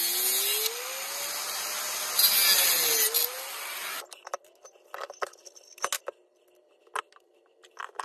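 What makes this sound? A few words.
angle grinder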